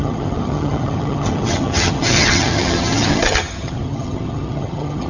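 Bolts and a black steel winch mounting bracket being handled: a few sharp metal clicks about a second in, then a noisy burst lasting about a second near the middle, over a steady low hum.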